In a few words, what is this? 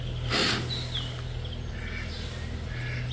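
splash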